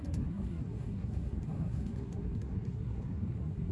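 Steady low drone of an airliner cabin in flight: engine and airflow noise heard from a passenger seat.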